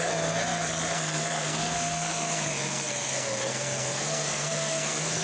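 Super Farm class International Harvester pulling tractor's diesel engine running flat out under load as it drags the weight sled. It is loud and steady, with a thin whine riding over the engine note.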